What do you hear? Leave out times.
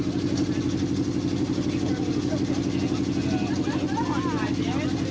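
A competition car audio system playing a loud, steady low bass tone that drones without a break through a timed dB drag run.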